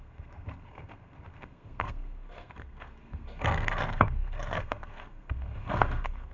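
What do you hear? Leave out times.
Kitchen knife cutting crusty baguette slices into cubes on a wooden chopping board: irregular crunching, scraping strokes as the blade goes through the crust, with sharp knocks of the blade on the board.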